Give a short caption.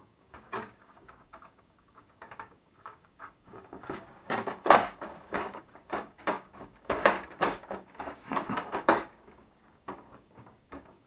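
Hard plastic housing parts of a Melitta Barista TS Smart coffee machine being handled and fitted by hand: an irregular run of clicks, knocks and scrapes.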